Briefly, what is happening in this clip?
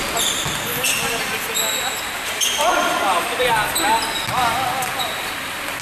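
A basketball bouncing on an indoor court floor during a game.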